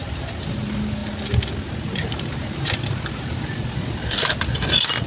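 Metal hand tools and engine parts clinking and rattling: a light knock and a click early, then a quick cluster of sharp metallic clinks, loudest about five seconds in.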